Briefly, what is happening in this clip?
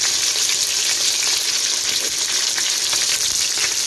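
Whole fish frying in oil in a metal wok, a steady sizzle, with a few light clicks of a metal spatula against the pan; the fish is not yet done.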